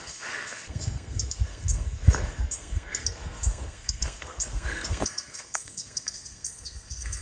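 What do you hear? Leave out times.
Small birds chirping in short, high, repeated notes over low wind rumble on the microphone, with a hiker's heavy breathing in soft puffs.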